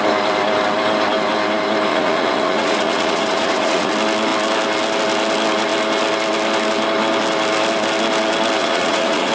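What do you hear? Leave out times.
A 58 cc two-stroke brushcutter engine driving a motorized bicycle on the move, a loud steady buzz.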